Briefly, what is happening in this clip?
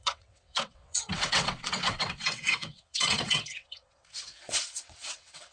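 Metal parts of a 1950s toy cap gun being handled on a wooden bench.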